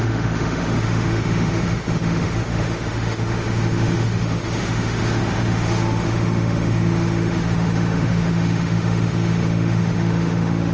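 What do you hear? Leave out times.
Small wooden fishing boat's engine running steadily under way, a continuous low drone.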